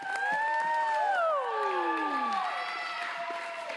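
A small audience cheering and whooping, several voices overlapping in long rising and falling calls, with scattered hand clapping.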